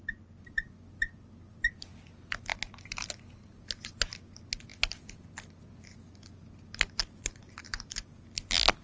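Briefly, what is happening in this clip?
Marker on a glass lightboard.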